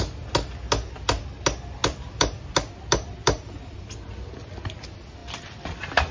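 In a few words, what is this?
hammer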